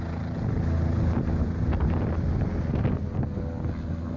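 Bell 407 helicopter flying overhead, its main rotor and turbine running steadily, with wind noise on the microphone.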